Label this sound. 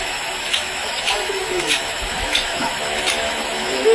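ticking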